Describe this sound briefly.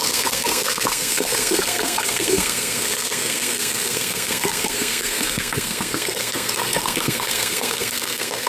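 Onions, green bell pepper and celery sizzling in hot oil in an enamelled pot as thick tomato sauce is poured in from a can.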